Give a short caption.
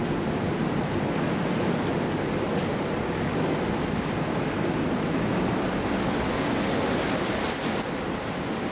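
Toyota 4Runner driving off-road on a dirt trail: a steady low engine drone under a loud rushing noise of tyres and wind on the microphone.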